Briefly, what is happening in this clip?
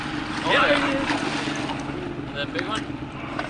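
Boat motor running steadily, with a few knocks over it.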